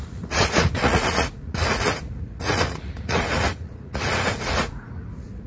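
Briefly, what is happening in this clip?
A strobe tablet (Blitztablette) burning on concrete.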